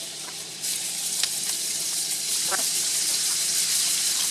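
Butter and olive oil sizzling in a hot nonstick frying pan. About a second in, the sizzle gets louder as diced onion and green bell pepper go into the fat, with a few faint clicks against the pan.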